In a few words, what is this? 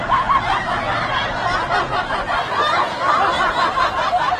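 crowd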